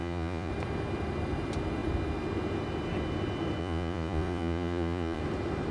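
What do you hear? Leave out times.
Steady flight-deck noise of a Boeing 747-400 taxiing: a low engine-and-airflow rush with faint steady high whine tones, and a few light ticks.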